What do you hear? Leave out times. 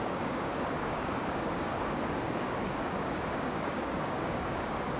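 Shallow river running fast over rocks in a riffle: a steady, even rush of water.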